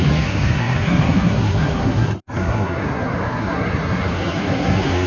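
Steady outdoor engine rumble of road traffic and jet airliner engines, breaking off to silence for a moment about halfway through.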